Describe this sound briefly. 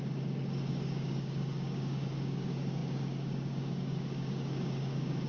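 Helicopter in steady forward flight heard from inside the cabin: the engine and rotor make a loud, unchanging drone with a strong low hum under a constant rushing hiss.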